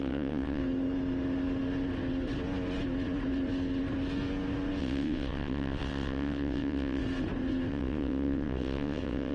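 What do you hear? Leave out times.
Off-road vehicle engine running at a fairly steady speed, its pitch dipping and climbing back a few times.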